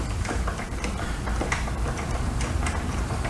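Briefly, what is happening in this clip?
Light, irregular clicks and ticks of a hand-held Allen-bit socket driver turning out the side-panel bolts of a motorcycle.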